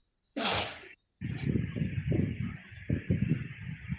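A single short, loud breathy outburst from a person close to a microphone about half a second in, followed by low, muffled, irregular sounds under a steady hiss from the call's audio.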